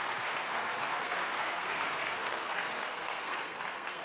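Audience applauding: steady clapping that thins out near the end.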